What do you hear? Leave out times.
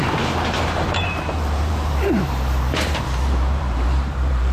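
Scrap being unloaded from a trailer: scattered metal clanks and scrapes.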